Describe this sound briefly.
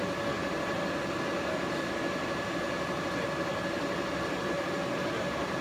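76-inch Bullard vertical turret lathe running with its table rotating: a steady mechanical drone from the drive and gearing, with a steady whine over it.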